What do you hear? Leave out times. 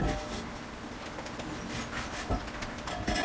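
Steel flue pipe being dropped through the roof collar onto the reducing ring of a Morso Squirrel stove.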